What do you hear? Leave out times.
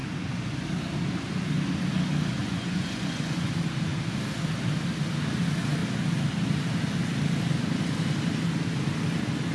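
Steady low rumble of distant road traffic with a hiss over it, unbroken throughout.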